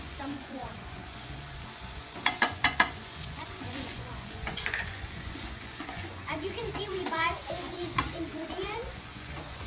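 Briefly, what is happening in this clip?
Fried rice stir-frying in a steel wok: a steady sizzle with a metal spatula scraping and tossing the rice.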